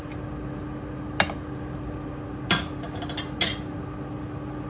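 Sharp clinks and knocks of metal and glass cookware against a stainless steel cooking pot: four or five separate strikes spaced out over a few seconds, over a steady low hum.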